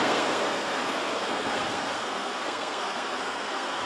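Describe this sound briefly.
Ocean surf breaking on the shore: a steady rush of water that swells and eases several times as waves come in.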